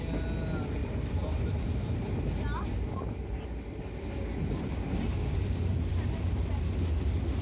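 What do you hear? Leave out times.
A 1926 tram motor car running along its rails, heard from its open front platform.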